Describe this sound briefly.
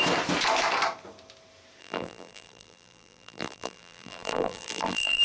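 A homemade solenoid-valve air cannon firing.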